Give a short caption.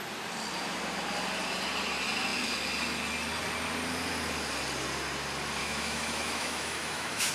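Street traffic on a wet road.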